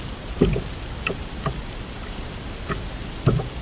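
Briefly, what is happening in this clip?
Small waves lapping against a plastic kayak hull: about a dozen light, irregular knocks and slaps, some dull and some sharper.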